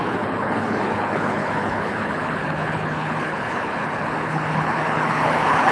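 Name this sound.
jet engine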